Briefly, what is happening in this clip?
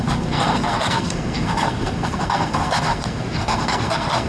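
Felt-tip marker writing on paper: a run of short, faint scratching strokes as the letters are drawn.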